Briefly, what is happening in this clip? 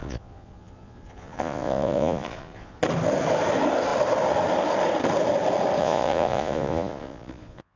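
Skateboard wheels rolling on pavement.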